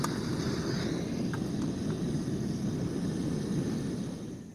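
Portable gas camping stove burner running with a steady rushing roar under a pot; it quietens near the end.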